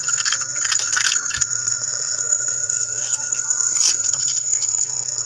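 Crickets chirring steadily, with a few sharp clicks and taps from wires and push-buttons being handled, the loudest a little past three and a half seconds in.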